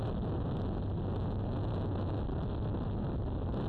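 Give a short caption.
Motors and propellers of a small radio-controlled aircraft heard from its onboard camera: a loud, steady buzz with rushing air, so loud it is clipped.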